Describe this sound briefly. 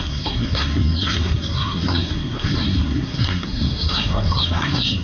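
Free-range village chickens calling.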